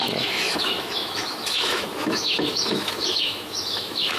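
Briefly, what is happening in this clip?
Small birds chirping over and over in short falling chirps, with light rustles and knocks of paper and cardboard being handled.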